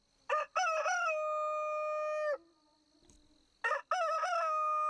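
A rooster crowing twice, each crow opening with a few short choppy notes and then a long held note of about two seconds; the second crow starts about four seconds in.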